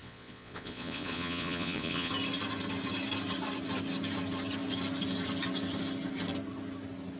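Water poured in a thin stream into a large aluminium cooking pot, splashing and bubbling on the pot's bottom. The pouring starts about half a second in and stops shortly before the end.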